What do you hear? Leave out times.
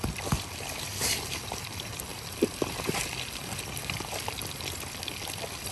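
Open wood fire crackling with scattered sharp clicks over a steady liquid pouring sound.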